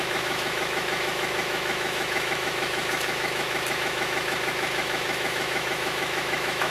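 Compact tractor-loader-backhoe's diesel engine running at a steady idle, with a few faint metal clinks.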